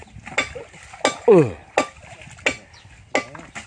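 A regular 'puk puk' knocking, sharp knocks about every two-thirds of a second. About one and a half seconds in, a short pitched sound falls steeply and is the loudest thing heard.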